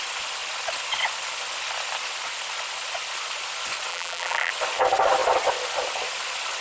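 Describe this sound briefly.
Green rubber mallet tapping a large ceramic floor tile to bed it level in mortar.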